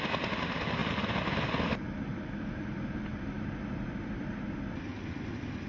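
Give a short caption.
Helicopter running on the ground with its rotor turning: a steady turbine and rotor noise.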